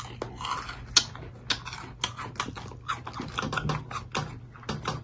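Close-up crunching of a chocolate-coated corn snack being chewed: a quick, uneven run of crisp crunches, several a second.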